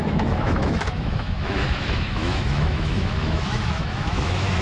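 Wind buffeting a helmet-mounted microphone, with motorcycle engines running in the background.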